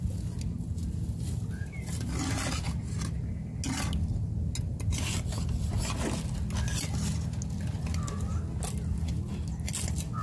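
Steel spatula scraping and clinking against a metal cooking pan in scattered strokes as pieces of climbing perch curry are scooped out and served.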